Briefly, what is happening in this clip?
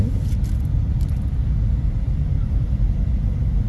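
Steady low rumble of outdoor background noise.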